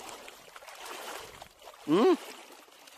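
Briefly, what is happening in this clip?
Shallow water sloshing and trickling.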